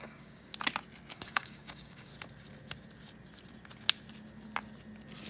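Scattered light clicks and taps of a hand tool working the 13 mm negative battery terminal bolt as it is tightened, over a faint steady hum.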